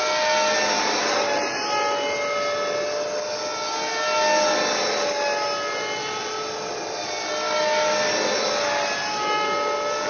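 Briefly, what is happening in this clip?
Walkera V450D03 electric RC helicopter in flight: a continuous whine of its brushless motor and rotors, with a steady high tone over a set of pitches that glide up and down as it manoeuvres and passes.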